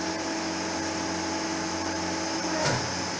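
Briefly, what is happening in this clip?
Hydraulic pellet press's pump motor running with a steady hum.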